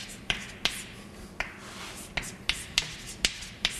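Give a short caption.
Chalk writing on a blackboard: a quick run of sharp chalk taps and short scratching strokes as an equation is written.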